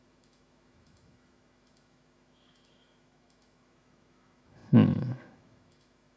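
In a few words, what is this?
computer mouse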